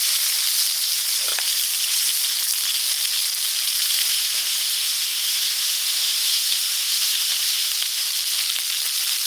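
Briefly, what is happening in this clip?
A slab of meat sizzling steadily in a frying pan over a wood fire. A few faint pops sound now and then over the sizzle.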